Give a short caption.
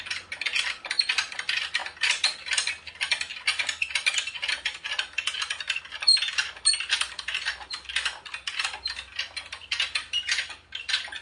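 Rapid, irregular crackling and tearing as the hide is fisted and pulled off a hanging beef carcass and the connective tissue separates from the meat.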